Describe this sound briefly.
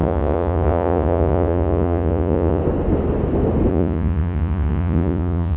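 Heavy wind buffeting on the microphone of a helmet-mounted camera over the low, steady drone of a Yamaha FZ-09's three-cylinder engine while riding.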